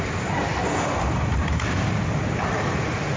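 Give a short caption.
Storm wind gusting hard with heavy rain, buffeting the microphone in a low rumble, with a few sharp knocks.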